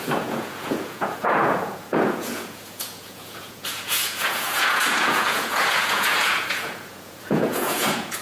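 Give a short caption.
Intermittent knocks and short sliding scrapes from work at a cast-iron hand printing press.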